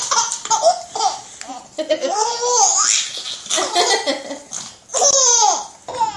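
A baby laughing hard in a string of belly-laugh bouts, each a run of high, wavering giggles with short breaks between them.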